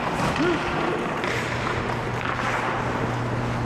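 Hockey skates scraping and gliding on rink ice, with a few sharp taps of sticks or puck, echoing in an indoor arena. A brief shout comes about half a second in, and a low steady hum comes in about one and a half seconds in.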